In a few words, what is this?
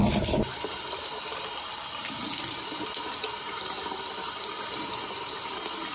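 water tap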